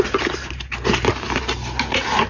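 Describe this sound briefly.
Plastic shrink-wrap being torn and peeled off a CD album box, crinkling and crackling in irregular bursts.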